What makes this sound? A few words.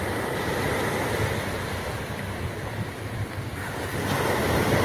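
surf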